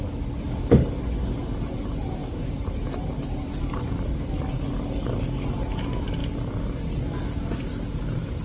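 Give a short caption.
Insects trilling: a steady high trill throughout.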